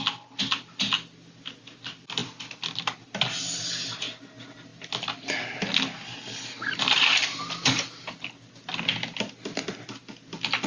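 Computer keyboard clicking in quick, irregular taps as shortcuts are pressed, with a couple of brief soft swishes about three and seven seconds in.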